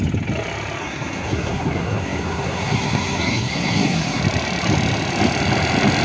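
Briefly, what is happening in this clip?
Escorts backhoe loader's diesel engine running steadily as the machine works the ground, carrying and pushing soil.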